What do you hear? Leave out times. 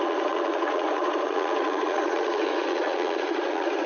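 Heavy diesel engine running steadily at an even speed.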